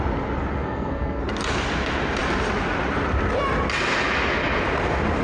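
Several sharp cracks over a steady background noise: one about one and a half seconds in, two fainter ones soon after, and a louder one about four seconds in followed by a brief rush of noise that fades away.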